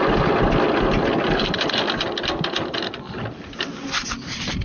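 1943 John Deere B two-cylinder tractor engine idling with a rhythmic clatter, then slowing into sparser, irregular firing knocks as it dies away after being shut off at the magneto.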